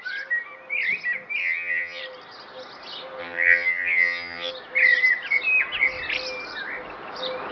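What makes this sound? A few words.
bird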